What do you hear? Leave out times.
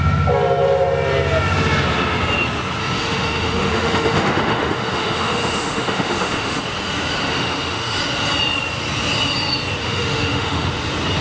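Amtrak Surfliner passenger train passing.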